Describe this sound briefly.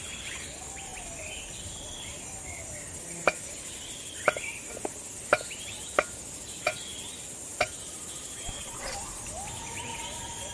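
A kitchen knife chopping onion on a wooden chopping board.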